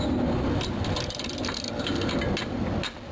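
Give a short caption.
Scattered metal clicks and scraping of a wrench working the spark plug out of a small engine's cylinder head, to get ready for a compression test on the cold engine.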